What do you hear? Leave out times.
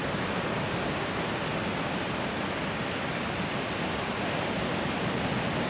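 Steady, even rushing of wind and distant surf, open and without pitch.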